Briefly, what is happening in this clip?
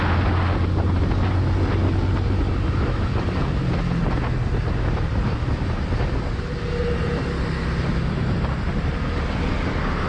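Benelli TNT 25's single-cylinder engine running steadily while the motorcycle is ridden, with wind noise on the microphone.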